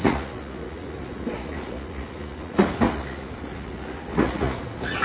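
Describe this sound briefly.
Inside a JR 115-series electric train's motor car, running.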